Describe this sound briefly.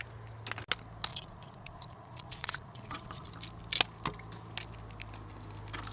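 Eggs being tapped and cracked open over a stainless steel bowl: a series of sharp taps and shell cracks.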